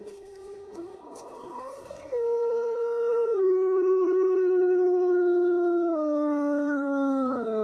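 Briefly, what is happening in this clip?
Gray wolf howling close by in a low-throated tone, answering another wolf's howl.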